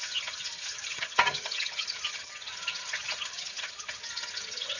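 Chopped garlic and green chillies sizzling in hot oil in a kadhai, a steady crackling hiss as the tempering fries. One sharp knock comes about a second in.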